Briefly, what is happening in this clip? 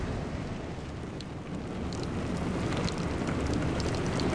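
Steady rain falling on wet ground and standing water.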